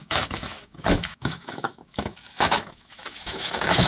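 Cardboard box being opened by hand: a series of sharp knocks and thuds from the flaps, the loudest about a second in. Near the end comes a longer scraping rub as the styrofoam packing lid shifts against the cardboard.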